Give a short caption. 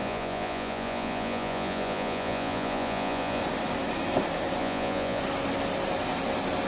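Komatsu WA800 wheel loader's diesel engine and machinery running steadily.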